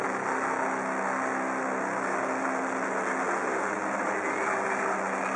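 Live metal band playing loud. Distorted electric guitars hold low sustained notes in a dense, steady wall of sound.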